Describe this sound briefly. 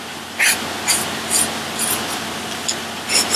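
Pencil sketching on a plain drawing pad: faint scratching strokes come in short clusters with pauses between them.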